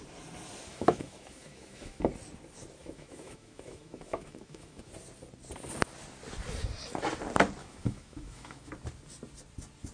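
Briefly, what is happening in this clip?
Tailor's chalk scraping and rubbing across hoodie fabric as pattern lines are marked, with fabric being smoothed and shifted by hand and scattered light taps on the tabletop.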